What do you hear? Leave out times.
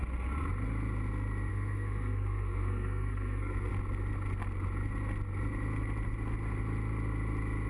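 Suzuki DR650's single-cylinder engine running steadily as the motorcycle rides along a gravel road.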